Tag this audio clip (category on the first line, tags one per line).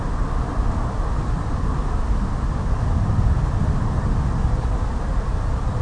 Soundscapes > Nature
natural-soundscape
phenological-recording
nature
alice-holt-forest